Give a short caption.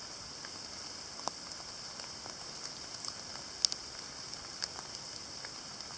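Rain falling in woodland: a steady high hiss with scattered sharp ticks of drops striking close by.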